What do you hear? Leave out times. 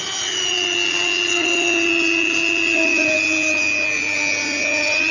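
Rotary die grinder spinning a small abrasive cut-off disc through a metal screw and rod.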